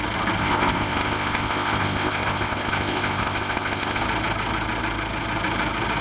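1940 Aeronca 65TC's four-cylinder Continental A-65 engine and propeller running steadily, with no change in pitch or loudness.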